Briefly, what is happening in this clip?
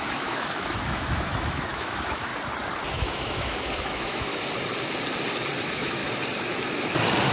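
Muddy storm runoff rushing down a normally dry arroyo and spilling over low rock ledges in small falls: a steady, dense rush of water.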